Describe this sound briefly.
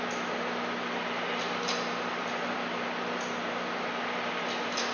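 Steady mechanical hum from the motor drive of a coil-winding rig turning a large Tesla coil secondary, with a couple of low steady tones and faint scattered ticks.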